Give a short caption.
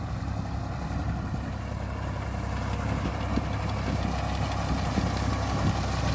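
1958 Fordson Dexter tractor's engine running steadily as it pulls a ground-driven McCormick reaper and binder through standing grain.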